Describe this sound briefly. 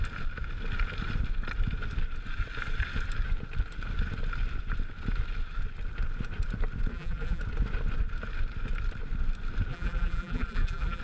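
Mountain bike ridden fast over a rough forest singletrack, heard from a chest-mounted GoPro: constant wind buffeting on the microphone over tyre noise and a steady rattle of knocks from the bike on the bumpy trail.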